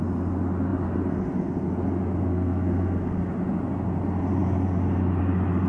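Canadair amphibious water bomber's twin engines and propellers running at power while its hull skims the lake scooping water: a steady loud drone mixed with the rush of spray, growing slightly louder as the aircraft approaches.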